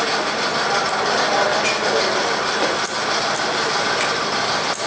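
Steady din of a busy fish market, with a few sharp clicks and knocks standing out about two, three and five seconds in.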